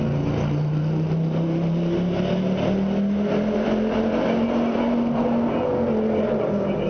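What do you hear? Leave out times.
Rally car engines revving and changing gear as they drive past. First is an Audi Quattro with its turbocharged five-cylinder, its pitch rising and falling with each gear.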